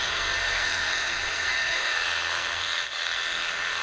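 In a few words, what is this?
pressure washer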